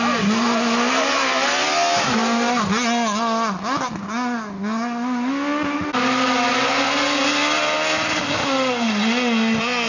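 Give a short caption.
Rally cars, among them Renault Clios, going through a stage one after another, their engines revving hard and dropping again and again as they shift gears and brake for the bends, with tyres squealing.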